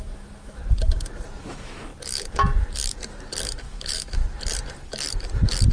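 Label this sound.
ratchet spanner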